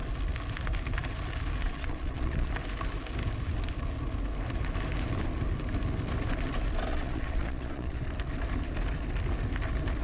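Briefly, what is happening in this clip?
Riding noise from an e-bike on a trail: wind buffeting the microphone in a steady low rumble, with a crackle of tyres over the trail surface and a faint steady hum underneath.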